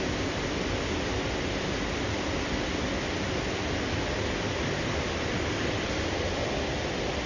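Steady hiss and low hum of a stationary double-deck K set suburban train carriage's ventilation running while it stands at the platform.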